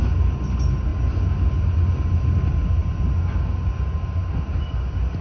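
New York City Subway B train rumbling along the tracks, heard from inside the car as it runs into a station. The deep rumble eases off near the end as the train slows to a stop.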